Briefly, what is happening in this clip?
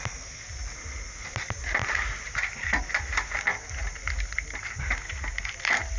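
Palmyra palm fruits being handled and set down on a stainless steel plate: a string of irregular knocks, each with a short metallic ring from the plate.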